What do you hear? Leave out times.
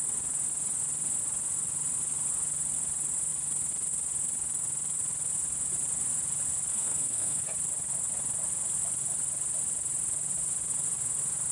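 Crickets chirring in a continuous high-pitched drone, with a faint low hum beneath.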